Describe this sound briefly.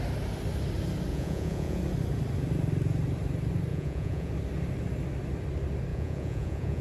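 Steady road traffic noise with a heavy low rumble.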